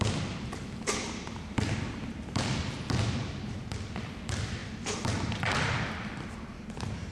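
A basketball being dribbled hard on a hardwood gym floor, with sharp bounces at an irregular pace of about one a second.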